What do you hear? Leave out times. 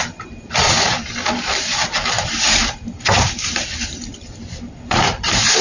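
Styrofoam takeout container and paper plate being handled: an irregular run of scraping, crinkling noises with several sharp clicks.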